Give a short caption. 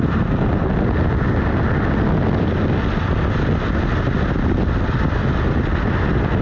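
Steady rolling rush of a Kugoo G-Booster electric scooter's knobbly tyre on asphalt, mixed with wind buffeting the microphone.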